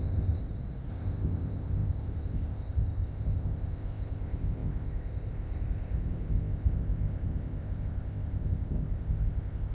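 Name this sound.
vehicle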